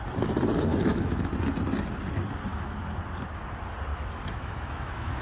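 Fingertip sweeping through a thin layer of fresh snow on a car's body panel, a soft brushing strongest in the first second and a half, over a steady low outdoor rumble.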